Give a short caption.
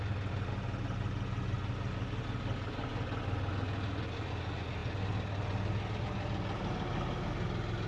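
John Deere 5045D tractor's three-cylinder diesel engine running at low revs as the tractor is manoeuvred.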